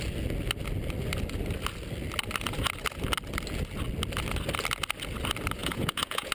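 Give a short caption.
Mountain bike riding fast over a dirt forest trail: a steady rumble of tyres and wind on the handlebar-camera microphone.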